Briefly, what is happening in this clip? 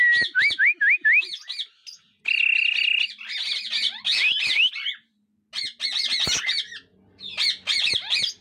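Plum-headed parakeets calling in an aviary.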